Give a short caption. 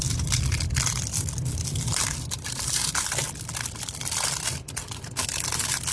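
Plastic wrapping crinkling and tearing as a trading card deck is unwrapped.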